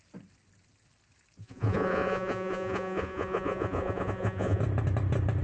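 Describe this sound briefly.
Yamaha 40 HP two-stroke outboard motor being pull-started.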